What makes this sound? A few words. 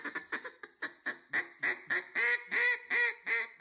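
duck call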